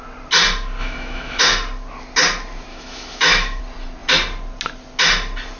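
A dog giving short, sharp snorts, about one a second, each a sudden huff that fades quickly.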